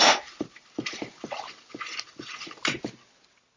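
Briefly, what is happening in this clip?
Hand work on chainsaw parts: short bursts of scraping and rubbing with scattered sharp clicks and knocks, separated by brief silent gaps.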